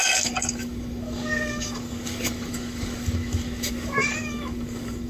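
Tabby cat meowing for food, two short calls about two and a half seconds apart, after a brief loud burst at the very start.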